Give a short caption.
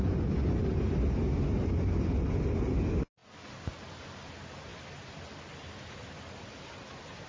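Heavy storm rain.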